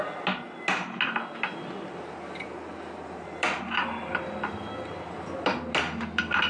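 Hammer striking a steel centre punch against the engine-mount bore of a Lambretta TV175 engine casing: about a dozen sharp metallic taps, each with a short ring, irregularly spaced and coming quicker near the end. Each punch raises a small crater of metal in the bore so that the loose engine mount becomes a tight knock-in fit again.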